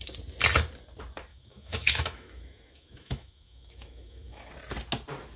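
Clear tape being peeled off a tabletop, two short tearing rips about a second apart, followed by soft rustling and small clicks as the nylon macrame cords are handled.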